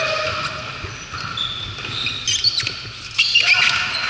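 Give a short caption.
Basketball game on a hardwood gym court: the ball bouncing, sneakers squeaking in short high chirps and voices echoing in the hall.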